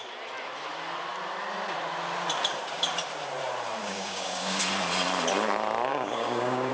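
Ford Focus WRC rally car's engine accelerating hard, its pitch climbing through the gears with a sharp drop at a gear change. A few sharp cracks come in the middle.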